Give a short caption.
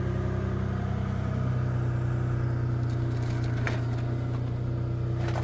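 Rebuilt 3.4-litre V6 of a 1999 Toyota Tacoma idling steadily.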